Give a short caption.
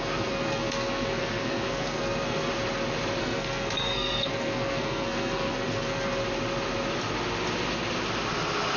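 John Deere 6930 tractor's six-cylinder diesel engine running steadily while pulling a four-furrow reversible plough.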